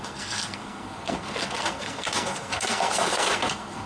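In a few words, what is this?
kitchen handling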